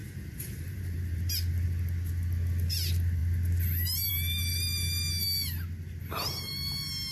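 A frog's distress scream, given while a garter snake holds it in its jaws: one long high-pitched cry about four seconds in, then a shorter one near the end.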